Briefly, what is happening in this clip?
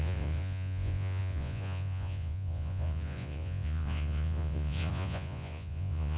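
Off-road Jeep engine revving up and down over and over as it crawls the trail.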